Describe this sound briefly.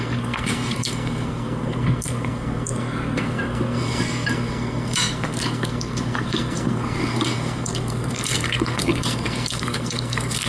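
Close-miked eating of crab and chicken feet: chewing and biting with many sharp clicks and small cracks. A low steady hum runs underneath.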